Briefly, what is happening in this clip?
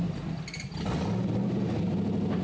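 Rock buggy engines revving hard up and down, again and again, as the buggies climb a rocky trail under load.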